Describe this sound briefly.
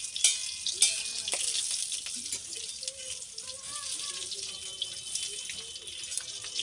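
Fish pieces sizzling in hot oil in a metal wok, a steady hiss, with a steel spatula clinking and scraping against the pan in several runs of sharp clicks as the pieces are turned and lifted out.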